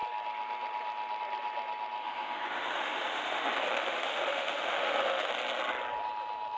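Emergency Alert System two-tone attention signal coming through a radio speaker: a steady chord of two tones. A burst of hiss covers it in the middle, and the tone cuts off near the end.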